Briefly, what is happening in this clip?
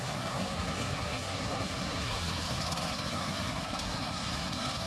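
Farm tractor engine running steadily as it pulls a rotary mower through tall grass.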